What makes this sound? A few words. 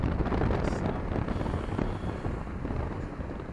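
wind noise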